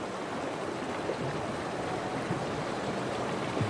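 Fast-flowing Yellowstone River water rushing steadily as bison wade and swim across it.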